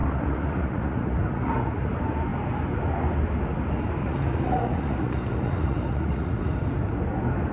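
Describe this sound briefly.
Steady low rumbling background noise, with faint indistinct voices now and then.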